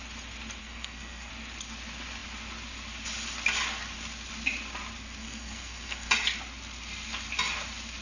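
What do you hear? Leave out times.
Fried noodles and vegetables sizzling in a hot wok while a metal spatula stirs and tosses them, with repeated scrapes and clanks of the spatula against the wok.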